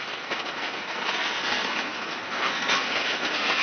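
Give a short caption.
Freight train of container and tank-container wagons rolling past, wheels clattering over the track.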